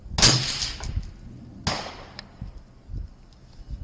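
A single 6mm ARC rifle shot about half a second in, ringing out afterwards. A second, weaker sharp report follows about a second and a half later.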